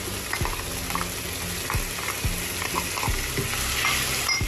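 Tuna and sliced vegetables sizzling in hot oil in a stainless steel frying pan while a wooden spatula stirs them, with scattered light clicks and scrapes of the spatula against the pan. A sharp knock near the end.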